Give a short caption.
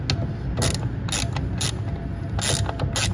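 Hand socket ratchet clicking in a run of short, irregular bursts as it undoes a screw.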